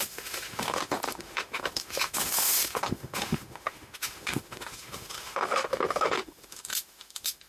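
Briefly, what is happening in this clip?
Rolls of tape being set down and shuffled against one another in a plywood storage box.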